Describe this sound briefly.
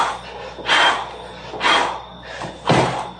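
A man breathing hard and fast from exertion during Navy SEAL burpees.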